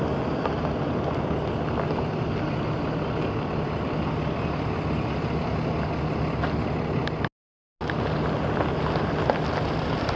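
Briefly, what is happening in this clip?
Chevrolet 4.3-litre V6 gas engine of a pickup truck running steadily.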